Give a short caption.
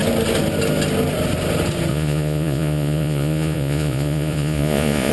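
Off-road vehicle's engine driving across open sand, heard from on board.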